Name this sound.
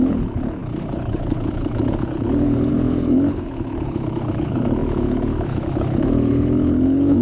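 engine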